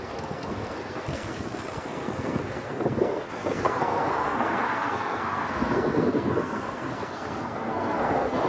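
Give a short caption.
Wind rushing over the microphone of a phone carried on a moving road bicycle, mixed with road noise on wet asphalt.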